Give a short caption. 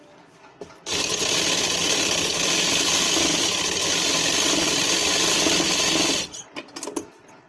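Sewing machine stitching kurta fabric in runs.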